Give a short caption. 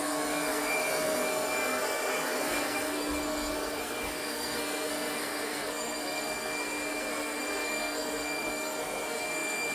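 Trifo Lucy robot vacuum cleaner starting a cleaning run on medium suction.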